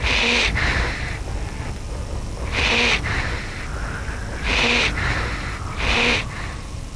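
Harp seal giving four short, breathy calls, spaced about one and a half to two seconds apart, the first the loudest.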